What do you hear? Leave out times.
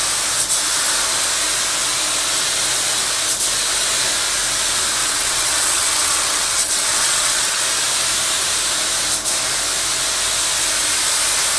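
Gravity-feed air spray gun at about 2 bar hissing as it lays a heavy first coat of primer onto bare-metal car body panels.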